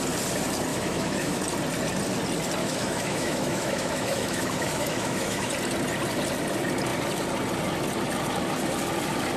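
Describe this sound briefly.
Large lathe turning a long steel bar while a trepanning tool cuts a 10-inch bore, a steady machine-and-cutting noise mixed with coolant water pouring out of the bore.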